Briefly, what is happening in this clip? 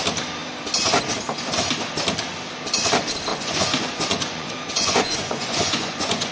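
Automatic mask ear-loop welding machine with feeder running.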